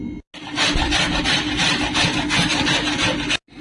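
A raw beetroot being grated on a hand grater: a run of rhythmic rasping strokes, about four a second, that starts about half a second in and stops abruptly near the end.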